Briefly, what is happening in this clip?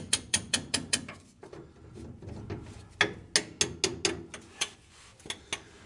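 Metal ratchet wrench lightly tapping on the front leaf spring bolts of a 1949 GMC truck and clicking as it works them.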